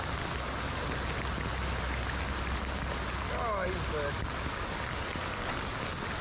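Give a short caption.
Heavy rain pouring onto a river's surface.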